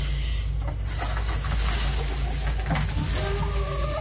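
Chickens clucking faintly, with a short run of clucks near the end.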